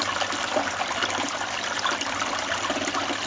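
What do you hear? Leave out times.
Water trickling and splashing steadily down the tiers of a Kelkay Easy Fountain Walnut Cascade, a tree-stump-shaped cascade water feature, and falling into its pool.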